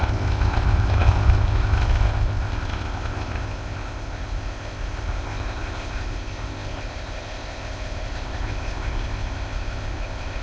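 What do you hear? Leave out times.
Farm tractor's diesel engine running with a steady deep rumble under load as it drags a rear-mounted box blade through loose soil, grading a dirt road.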